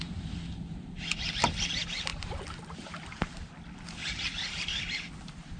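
Baitcaster reel being wound in two short spells, each about a second long, while a hooked fish is played, over a low hum, with a couple of light knocks.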